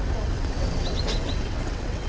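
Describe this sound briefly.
Low, steady rumble of an electric scooter riding slowly along a paved path.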